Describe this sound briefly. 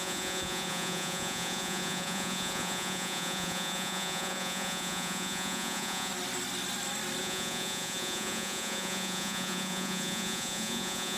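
Small radio-controlled model helicopter, a 1/35 plastic Black Hawk kit built on XK K110 flight parts, hovering: a steady high whine of its small electric motors with the whir of its rotor blades.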